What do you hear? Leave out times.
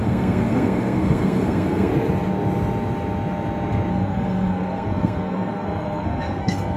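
Steady machine hum in a lathe shop, with sharp metal clinks and knocks as a steel stud and bar are handled in a lathe chuck.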